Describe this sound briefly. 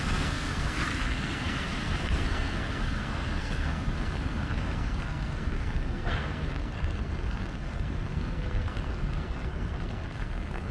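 Steady hiss of rain falling on wet pavement over a low, continuous rumble of city traffic.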